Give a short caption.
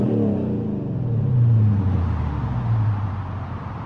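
BMW E39 540i's V8 with a straight-piped exhaust idling.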